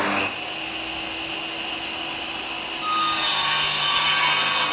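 Saw cutting through wood, a steady rasping cut that grows louder about three seconds in and then fades away.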